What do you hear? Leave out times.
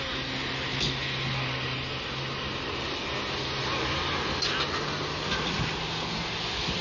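An engine running steadily at a low idle, with a couple of sharp clicks.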